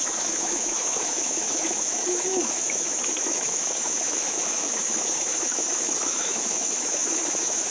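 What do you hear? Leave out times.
Shallow stream trickling over rocks.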